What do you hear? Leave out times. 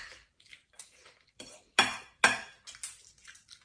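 Metal spoon clinking and scraping against a pan of soup.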